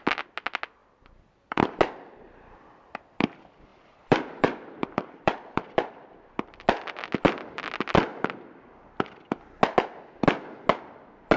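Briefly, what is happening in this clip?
Aerial fireworks shells and cakes bursting overhead, a string of sharp bangs.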